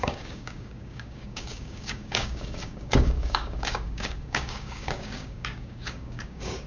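A deck of tarot cards handled and shuffled by hand: irregular soft flicks and snaps of cards. Cards are laid down on the cloth-covered spread, with a louder knock about three seconds in.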